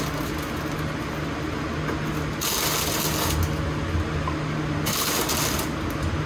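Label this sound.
cookie packaging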